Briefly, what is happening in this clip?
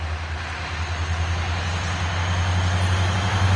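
CSX diesel freight locomotives under power, a deep, steady engine drone with rumble and hiss, growing louder as the train comes out of a tunnel and approaches.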